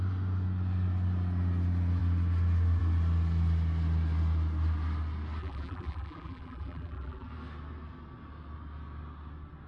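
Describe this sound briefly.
A propeller aircraft passing over.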